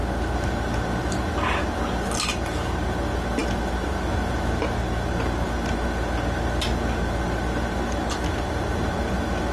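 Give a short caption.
Chewing bites of crisp green mango, with a few sharp crunches scattered at irregular moments, over a steady machine hum in the room.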